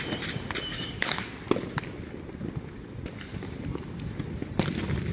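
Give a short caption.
Fireworks going off: sharp cracks and pops at irregular intervals over a low rumble.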